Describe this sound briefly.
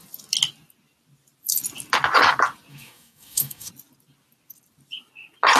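Metal bracelets and bangles jangling and clinking in short bursts as the arms move, mixed with some handling rustle.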